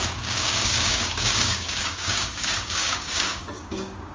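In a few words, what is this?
plastic sheeting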